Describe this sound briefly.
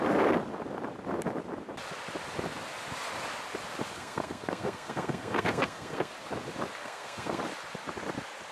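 Sea surf washing in on a rocky shore, with wind buffeting the microphone.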